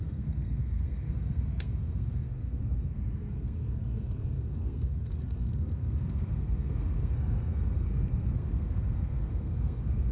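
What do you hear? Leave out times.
Steady low rumble of a Shinkansen bullet train running, heard inside the passenger cabin.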